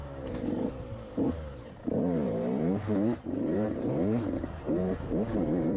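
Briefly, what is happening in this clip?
KTM 85 two-stroke dirt bike engine revving up and dropping back again and again as the throttle is worked on a tight trail, with the sound briefly dropping out several times when the throttle is shut.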